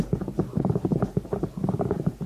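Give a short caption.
Fingertips and long painted nails tapping rapidly on the silicone ears of a 3Dio binaural microphone, a dense, dull patter of taps close to the microphone.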